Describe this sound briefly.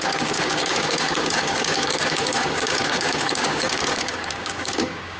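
Industrial shoe sole stitching machine running, a fast clatter of needle strokes as it stitches around the edge of a rope sole.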